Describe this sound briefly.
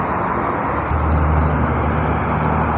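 Road traffic on a multi-lane road: cars passing with tyre and engine noise.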